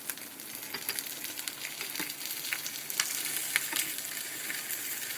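Fried egg and liverwurst slices sizzling in a frying pan, a steady hiss with frequent sharp pops of fat. In the second half a plastic spatula scrapes and slides under the egg in the pan.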